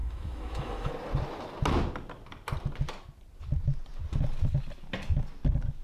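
Low wind rumble on the microphone, then a string of knocks, taps and rustling handling noise as the camera is carried and set down. The loudest knock comes about one and a half seconds in, and a dense run of taps comes in the last couple of seconds.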